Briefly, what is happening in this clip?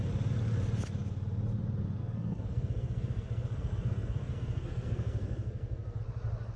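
Motorcycle engine running at low road speed, heard from the rider's seat.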